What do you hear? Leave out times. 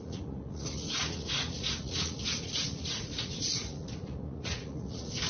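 Hand-held salt grinder grinding pink Himalayan salt.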